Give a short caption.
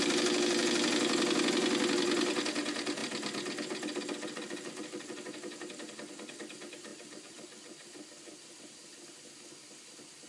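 Weeden toy steam engine running, its piston, crank and flywheel making a rapid mechanical clatter.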